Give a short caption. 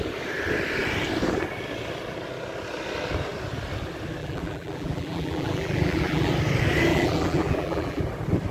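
Motor scooters and other road traffic passing one after another, each engine swelling and fading away over a steady low rumble.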